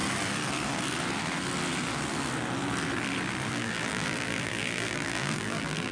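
A pack of motocross dirt bikes racing off the start, many engines running at high revs together in a loud, steady drone.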